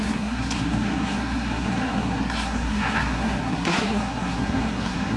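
Excavator diesel engine running steadily, with a sharp knock about three and a half seconds in and a few lighter clicks.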